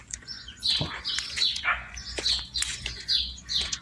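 Small birds chirping, short high chirps repeating two or three times a second.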